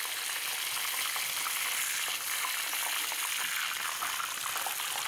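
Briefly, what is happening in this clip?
A whole fish deep-frying in a pan of hot oil: a steady sizzle with fine crackling.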